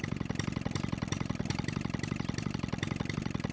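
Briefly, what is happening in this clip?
1920s Jacobsen hit-and-miss engine running with rapid, even firing.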